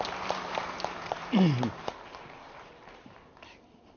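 A few scattered hand claps, sharp and separate at about four a second, die away after a second and a half into quiet room sound. A single short word is spoken midway.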